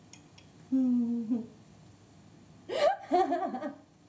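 A woman's wordless vocal sounds: a short, steady hum about a second in, then a louder, breathy vocal outburst a little before the end.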